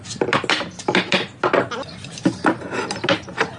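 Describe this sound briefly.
Wooden frame pieces knocking together and steel pipe clamps clinking against the wood and the workbench as a glued frame is fitted and clamped. The knocks and clinks are sharp and irregular.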